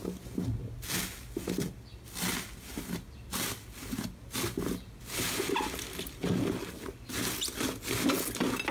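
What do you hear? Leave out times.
Hands squeezing and kneading slime, making rapid, irregular wet clicks and pops as trapped air is squeezed out.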